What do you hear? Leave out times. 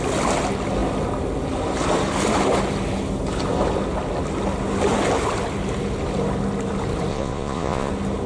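Steady low drone of ships' engines across the harbour.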